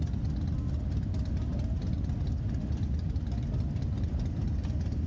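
Harley-Davidson V-twin motorcycle engines idling steadily: a Street Glide close by, with a group of bikes waiting behind it.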